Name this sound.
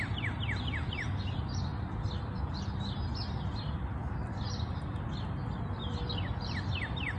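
bird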